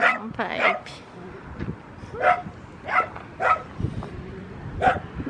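A dog barking in short, separate barks, roughly one or two a second.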